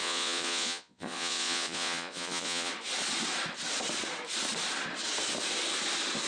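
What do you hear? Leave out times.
An upturned stainless-steel colander and a plastic bowl being slid and shuffled across a tabletop, making a continuous scraping rub.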